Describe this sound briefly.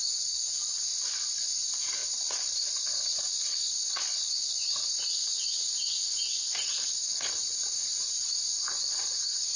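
Insects, crickets or cicadas, chirring in a steady high-pitched drone, with scattered soft clicks and snaps over it.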